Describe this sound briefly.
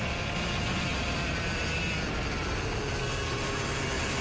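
Racing kart engine revving up and dropping back again and again as the kart accelerates out of corners and slows into the next, heard from onboard over a steady low rumble.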